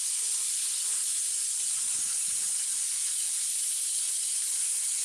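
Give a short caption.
Hand-held plasma cutter torch hissing steadily as it cuts through 14-gauge sheet metal.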